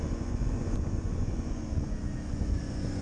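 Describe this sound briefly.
Can-Am Outlander ATV engine pulling through deep fresh snow.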